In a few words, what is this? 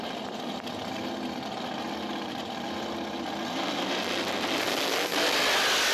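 race car engine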